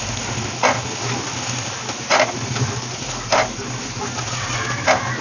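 Hot oil sizzling steadily in a kadai as fried rice balls are scooped out with a slotted skimmer, which knocks sharply against the pan four times.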